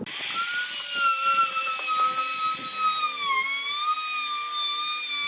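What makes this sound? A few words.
router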